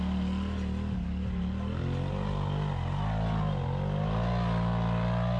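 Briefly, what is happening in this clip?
Off-road vehicle engine running steadily.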